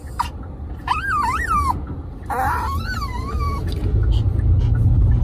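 Maltese dog whining: a short cry, then two longer, high, wavering whines, the dog unhappy about riding in the car. A low car-cabin road rumble underneath grows louder in the second half.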